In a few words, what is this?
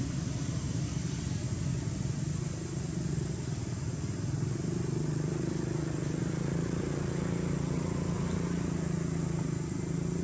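vehicle engine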